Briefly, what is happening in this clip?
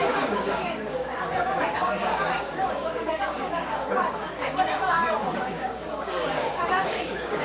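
Many people talking at once: a steady hubbub of overlapping, unintelligible conversations in a large meeting room.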